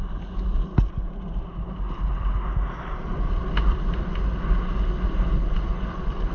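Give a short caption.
A mountain bike descending a gravel double track, heard through wind rushing over the microphone: a steady low rumble with tyre noise on gravel and frequent short sharp rattles of the bike over bumps.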